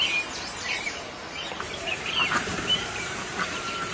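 Small birds chirping: a string of short, high calls that rise and fall quickly, over a steady hiss of outdoor background noise.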